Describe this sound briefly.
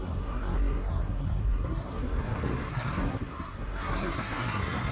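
Steady vehicle and road traffic noise with wind rumbling on the microphone.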